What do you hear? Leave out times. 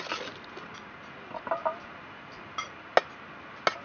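A metal spatula clinks and scrapes against a metal cooking pot as cooked rice is stirred.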